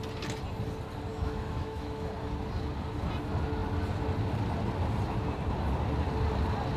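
City street traffic noise, a low rumble that grows louder, with a few sharp clicks in the first half second and a steady held tone underneath.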